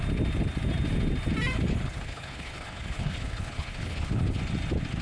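Diesel engines of mobile cranes running, a steady low rumble, with a brief shrill wavering sound about a second in.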